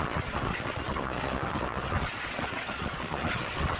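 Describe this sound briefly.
Passenger train running at speed, heard from an open window: a steady rushing rumble of wheels on the rails, with irregular clattering knocks and air rushing past.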